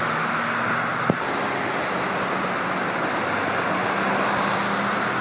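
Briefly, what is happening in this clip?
Cars and trucks driving through deep floodwater on a highway: a steady rush of tyres sloshing and spraying water.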